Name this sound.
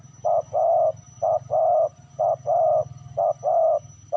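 dove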